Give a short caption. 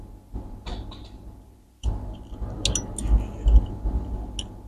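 Metal tweezers scraping and picking edge-bonding glue off the edge of a chip on a laptop logic board: a few faint, sharp clicks and ticks over low handling bumps.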